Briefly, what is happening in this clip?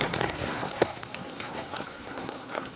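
Footsteps crunching and scuffing irregularly on the ground, faint.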